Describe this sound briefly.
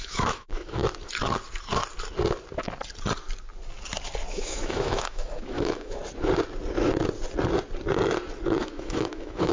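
Close-up crunching and chewing of a mouthful of sweet crushed ice, a rapid run of crisp crunches that goes on without a break.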